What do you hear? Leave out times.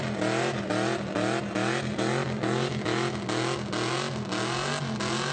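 A car doing donuts: the engine is held at high revs.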